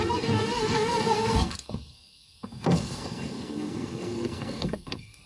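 A truck door's window wound with the manual winder crank: the window regulator gives a wavering whine for about two seconds. After a short break comes a sharp click, then quieter winding.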